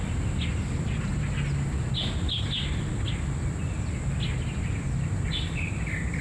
北投行天宮, Beitou District, Taipei City - birds